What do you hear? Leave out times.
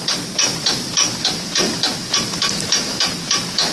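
Junghans monkey figure clock ticking.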